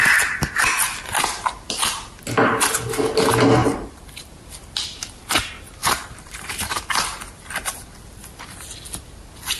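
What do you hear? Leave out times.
Slime handled with bare hands, pulled from its plastic tub and squeezed: an irregular run of sticky pops, clicks and crackles.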